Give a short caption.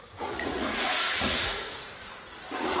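Water rushing into a toilet bowl.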